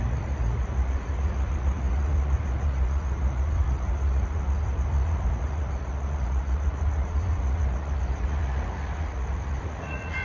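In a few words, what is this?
train horn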